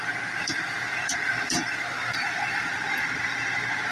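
A glass pot lid lightly clinking a few times against the rim of an aluminium pressure cooker, over a steady low hum.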